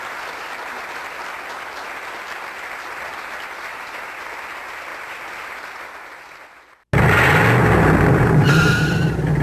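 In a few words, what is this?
applause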